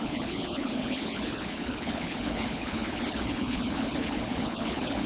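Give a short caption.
Rainwater pouring through a leaking ceiling and splashing onto a flooded floor: a steady rushing hiss.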